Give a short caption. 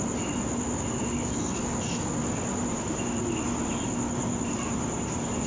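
Crickets chirping in a continuous high trill, over a steady low hum and a constant low rumbling noise.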